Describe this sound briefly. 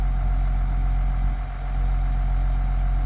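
Heavy military cargo truck's diesel engine running steadily at idle.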